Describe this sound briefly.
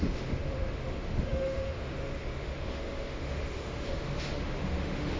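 Seibu 2000 series field-chopper electric train heard from inside a motor car, its traction motors and gears whining in a chord that rises steadily in pitch as the train gathers speed, over wheel and rail rumble with a few light clicks. The motor revs run high for the speed, which the recordist puts down to freshly reprofiled wheels.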